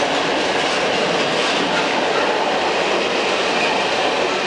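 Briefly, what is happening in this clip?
Container flat wagons of a long freight train rolling past at speed: a steady, loud rolling rumble and rattle of steel wheels on the rails, with scattered clicks.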